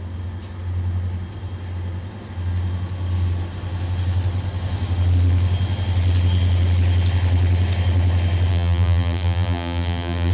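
Diesel-electric freight locomotives passing close by, their engines running with a steady low drone that grows louder about halfway through as the lead units come alongside. A few faint sharp clicks sound over it.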